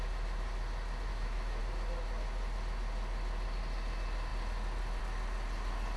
mettmann, brücker str, ein-und abfahrt regiobahn
ein- und ausfahrt der diesel-lokomotive des regionalverkehrs
- soundmap nrw
project: social ambiences/ listen to the people - in & outdoor nearfield recordings